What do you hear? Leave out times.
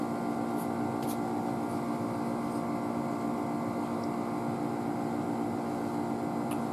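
A steady electrical or mechanical room hum made of several fixed tones, unchanging throughout. A few faint, brief high scratchy sounds come now and then, fitting a bristle brush stroking paint on the roadway.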